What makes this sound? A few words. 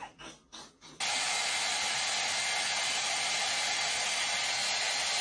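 hair dryer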